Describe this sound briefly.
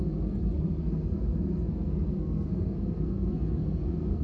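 Cabin noise of an Airbus A320-214 taxiing with its CFM56 jet engines at low thrust: a steady rumble.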